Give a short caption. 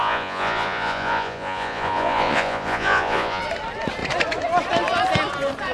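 Many voices shouting and calling over one another from players and spectators at a netball game, with footsteps on the hard court and a few sharp knocks.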